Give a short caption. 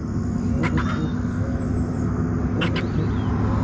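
A motor droning steadily.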